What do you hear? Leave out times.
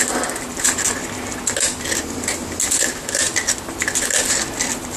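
Hyacinth macaw eating a peanut butter cookie, its beak biting and crunching off pieces in a long run of irregular small crisp clicks and crumbles.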